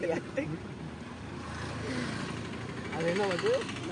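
A road vehicle passing, its noise swelling about two seconds in and fading, with a man's voice talking and laughing at the start and again near the end.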